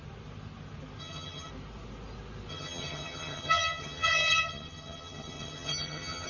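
Miniature amusement-park train running with a steady low rumble as it rolls out, sounding two short horn toots about three and a half seconds in, followed by fainter tones a couple of seconds later.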